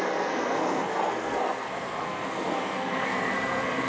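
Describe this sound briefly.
JR Kyushu 813 series electric train running at speed, heard from inside behind the driver's cab.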